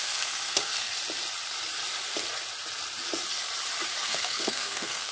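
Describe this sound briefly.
Chopped tomatoes frying with onion and garlic paste in hot mustard oil in a metal karahi, a steady sizzle.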